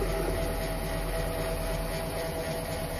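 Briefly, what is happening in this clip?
Mini lathe running, its turning tool cutting a stainless steel rod, a steady hum from the motor and spindle over the scrape of the cut.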